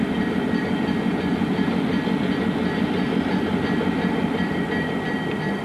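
MLW FPA-4 diesel cab locomotive running under power as it approaches with its passenger train: a steady engine rumble with a faint high steady tone above it, easing slightly near the end.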